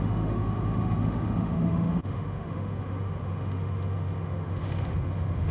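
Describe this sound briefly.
Engine and road noise heard from inside a moving car: a steady low hum.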